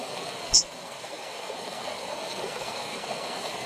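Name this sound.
seedeater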